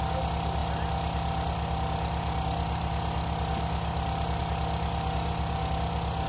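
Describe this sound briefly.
Small engine idling steadily.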